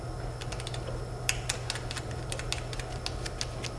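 Irregular run of light plastic clicks and taps as a locking knob is turned by hand to fasten a handheld turbine anemometer into its mount, over a steady low hum.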